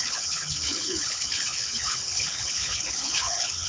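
Small garden fountain and rock waterfall splashing steadily into a shallow pond.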